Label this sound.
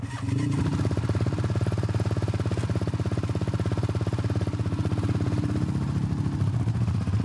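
quad engine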